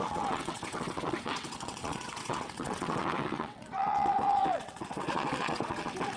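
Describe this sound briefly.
Paintball markers firing in rapid strings, many shots overlapping, mixed with players and spectators shouting.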